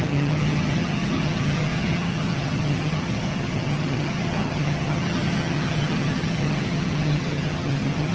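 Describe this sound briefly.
Street traffic: cars and motorcycles passing with their engines running, in a steady mix of engine and road noise.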